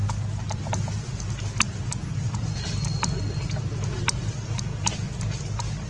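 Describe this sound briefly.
Sharp, scattered crackles of dry leaves under a baby monkey moving about on the leaf litter, over a steady low hum.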